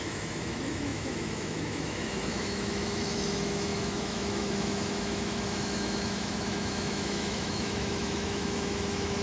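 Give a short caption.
Mobile crane's diesel engine running steadily with an even hum while it lifts a precast concrete bridge girder.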